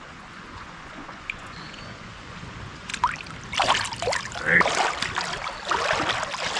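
Water splashing as a brown trout is let go from a hand into shallow river water. The splashing is irregular, starts about two and a half seconds in and stops abruptly near the end.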